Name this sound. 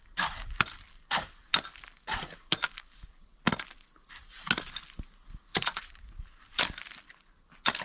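pickaxe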